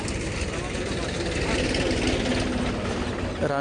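A steady, low engine rumble.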